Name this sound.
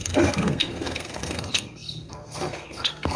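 bird bathing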